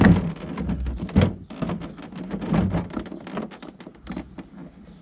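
VW T4 front door card, a moulded plastic interior panel, being pulled and lifted off the door. Two loud thunks come about a second apart near the start, then a run of lighter plastic knocks and rattles.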